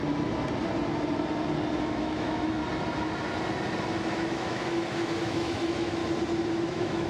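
JR Freight EF210 'Momotaro' electric locomotive running light through a station: a steady rolling noise with a steady hum, the hum growing stronger as the locomotive draws level about four and a half seconds in.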